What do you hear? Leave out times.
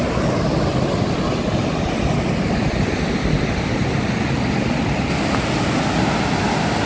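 Steady roar of heavy surf breaking on a sandy beach, with wind rumbling on the microphone.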